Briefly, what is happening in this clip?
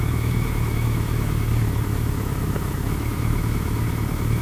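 Motorcycle engine running under way, recorded from the rider's helmet with wind noise.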